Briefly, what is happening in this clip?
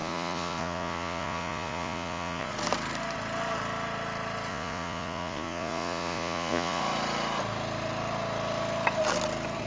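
Split-Fire 3490 two-way log splitter's small gas engine running steadily.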